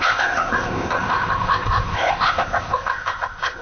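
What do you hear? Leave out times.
Rapid pulsing laughter over a low beat.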